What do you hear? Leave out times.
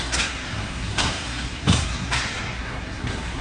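Ice hockey play close to the goal: a run of short scraping and clacking strikes of skate blades and sticks on the ice, about six in all, over a steady low arena rumble.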